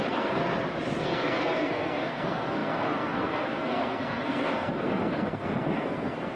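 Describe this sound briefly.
Jet engine noise from an Airbus A380's four Rolls-Royce Trent 970 turbofans as the airliner moves along the runway.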